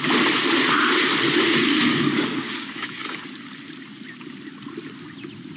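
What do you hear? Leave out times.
African elephant splashing in a shallow waterhole, kicking and sloshing the water in bouts. A few quick, even splashes open it; after a quieter spell comes a long stretch of heavy splashing.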